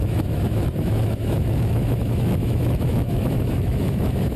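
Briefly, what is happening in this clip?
Honda GoldWing 1500's flat-six engine running at road speed.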